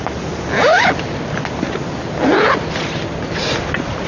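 Zipper of a soft-sided padded gear bag being pulled open in two strokes, each a short zip that rises in pitch, with a few light clicks around them.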